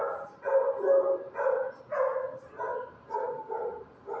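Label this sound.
dog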